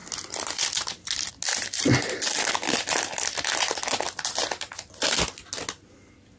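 Foil wrapper of a Yu-Gi-Oh booster pack crinkling and tearing open, a run of crackles that stops about five and a half seconds in.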